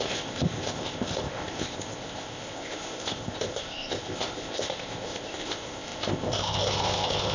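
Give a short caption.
Clickety-clack of train wheels over the rail joints, heard from aboard a moving train.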